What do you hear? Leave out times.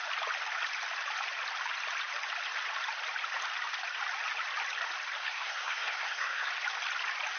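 Steady stream-like trickling of running water.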